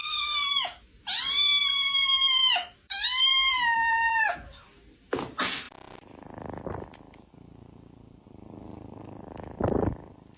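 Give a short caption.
Domestic cats meowing: three long meows that rise and fall in pitch.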